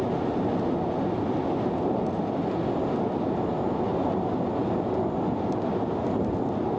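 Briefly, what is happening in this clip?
Steady road and wind noise from a Nissan Leaf electric car cruising on an expressway: an even tyre and wind rush with no engine sound, holding level throughout.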